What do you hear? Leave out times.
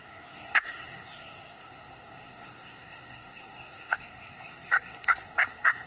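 Turkey yelping.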